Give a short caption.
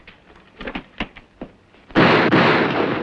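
A few knocks and clicks of muskets being handled.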